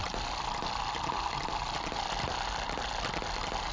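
Eachine EM2 hit-and-miss model engine running, its firing heard as sharp pops about three times a second, unevenly spaced as it fires and coasts, over a steady mechanical whirr.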